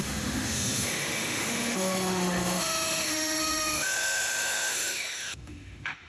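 Woodworking power tools running: a DeWalt random orbital sander working pine, then a Ryobi benchtop router. The noise drops away about five and a half seconds in, with one sharp click just after.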